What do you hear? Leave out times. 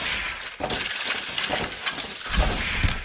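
Dense, irregular metallic clicking and clattering of garment-making machinery.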